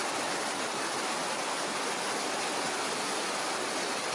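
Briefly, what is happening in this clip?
Rocky river rapids: water rushing and splashing over boulders in a steady, full roar of white noise.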